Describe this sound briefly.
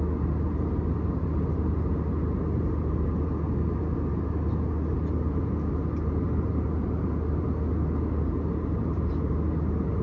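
Steady cabin noise inside an Airbus A320-200 in flight: a constant low rumble of the engines and rushing air.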